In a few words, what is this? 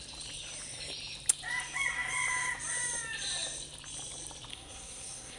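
rooster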